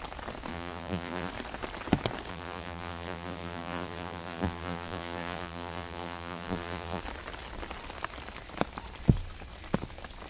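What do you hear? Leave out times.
Steady rain pattering on an umbrella.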